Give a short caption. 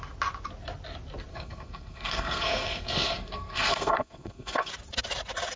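Wooden stick scraping as it works epoxy resin into cracks in an ash tabletop.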